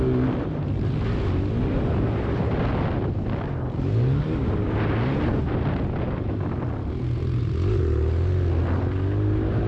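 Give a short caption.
Kawasaki KLX140 pit bike's single-cylinder four-stroke engine being ridden hard around a dirt track.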